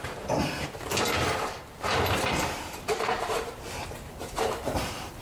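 Metal brake parts being handled at a truck wheel hub: irregular scrapes and clunks, several over a few seconds.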